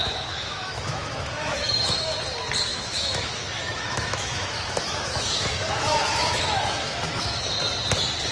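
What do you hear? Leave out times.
Live basketball play on an indoor sport-tile court: a basketball bouncing as it is dribbled, short high sneaker squeaks now and then, and indistinct calling from players and spectators.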